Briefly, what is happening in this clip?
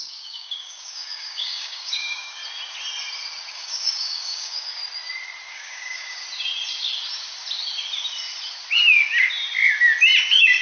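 Wild birds chirping and singing in short warbled phrases.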